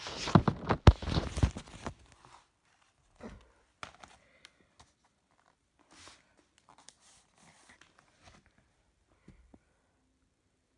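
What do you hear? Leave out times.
Paper sleeves and packaging rustling and scraping as a vinyl LP is handled and slid from its paper inner sleeve.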